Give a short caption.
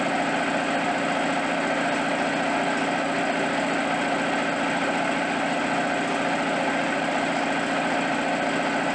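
U43102 piston air compressor, driven by a 3 kW 220 V electric motor, running steadily as it pumps up its receiver tank, the pressure still building toward cut-out.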